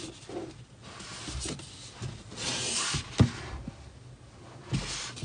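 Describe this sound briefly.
Hands handling and turning a cardboard product box: irregular rubbing and sliding of fingers on the card, with a few sharp taps and clicks.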